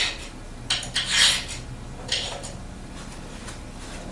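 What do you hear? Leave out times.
CNC kit parts handled on a floor drop cloth.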